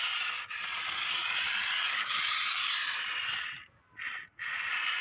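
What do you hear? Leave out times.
Small electric motor and plastic gearbox of a wired-remote toy front loader whirring as it drives over concrete.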